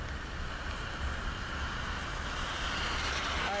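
Passing vehicles' tyres hissing on a rain-soaked road, the hiss building near the end as a pickup truck comes close.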